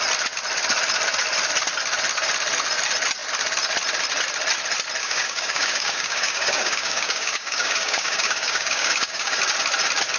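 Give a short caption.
1926 Ford Model T 20 hp four-cylinder flathead engine running steadily on a display stand. Its firing makes a fast, even stream of pulses that stays at a constant speed.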